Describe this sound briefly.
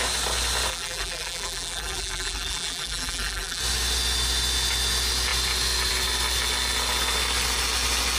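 Cordless angle grinder with a small grinding bit running steadily while it grinds along the cut edge of a large tile slab, with a constant high motor whine over the grinding noise.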